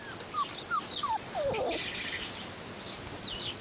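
A run of four or five short, falling squeaky calls in the first two seconds, the last one lower and longer. Fainter, high wavering bird chirps follow in the second half.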